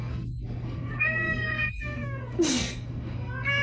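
A long-haired cat meowing: a long drawn-out meow about a second in that falls in pitch, a short sharp noisy sound just after it, and another meow near the end, over a steady low hum.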